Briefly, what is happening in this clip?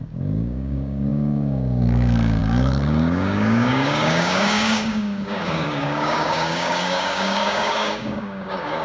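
Honda Civic Type R FK8's turbocharged 2.0-litre four-cylinder through a Fi Exhaust valved system, revved from idle.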